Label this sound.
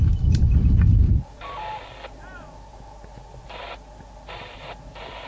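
walkie-talkie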